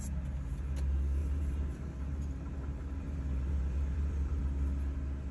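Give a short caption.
Steady low engine rumble heard from inside a vehicle's cabin, mixing the vehicle's own engine with a Case crawler excavator travelling ahead on its tracks, swelling and easing in loudness.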